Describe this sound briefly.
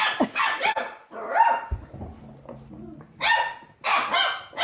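Border collie puppies yapping in play: bursts of short, high-pitched barks in quick runs.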